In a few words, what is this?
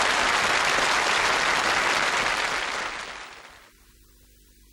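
applause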